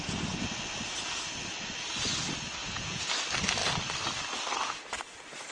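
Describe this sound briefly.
Footsteps of hikers walking up a dirt trail, over a steady hiss.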